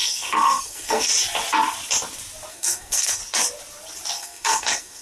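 Metal spatula scraping and knocking against a non-stick frying pan, about ten irregular strokes, while stirring dried red chillies and slit green chillies frying in mustard oil. A faint sizzle of the hot oil runs underneath.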